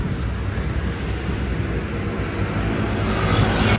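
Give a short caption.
City street traffic.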